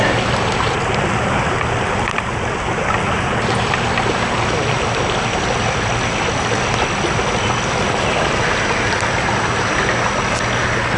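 Steady rush of a shallow stream flowing, with a single sharp click about one and a half seconds in.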